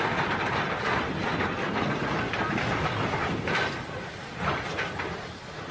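Steam tank locomotive and its coaches passing close by: a loud, steady rush of running noise with heavier beats standing out every second or so.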